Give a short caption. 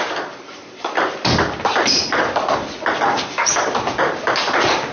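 Table tennis rally: the ball clicking sharply off the bats and the table in quick succession.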